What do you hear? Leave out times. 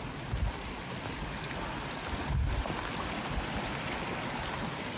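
Walking on a wet, leaf-covered forest trail: a few dull footstep thuds.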